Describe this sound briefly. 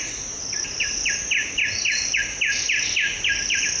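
Forest insects calling.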